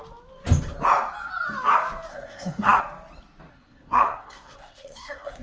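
Jack Russell–pug mix puppy yapping, about six short high-pitched yaps, with a thin wavering whine between them.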